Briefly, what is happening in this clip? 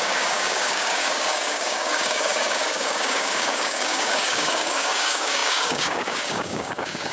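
Small turbine helicopter running on the ground with its rotors turning: a steady high turbine whine over broad rotor and engine noise.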